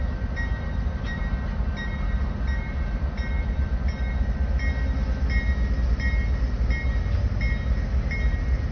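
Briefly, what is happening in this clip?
Norfolk Southern freight train's lash-up of diesel locomotives rumbling steadily past.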